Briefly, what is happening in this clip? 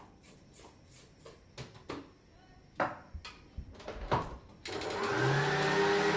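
A few light clicks and knocks.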